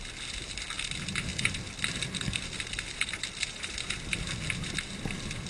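Underwater ambience picked up by a submerged camera: a steady crackle of many small irregular clicks over a low water rumble that swells and fades a few times.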